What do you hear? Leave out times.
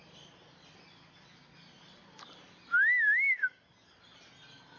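Birds calling.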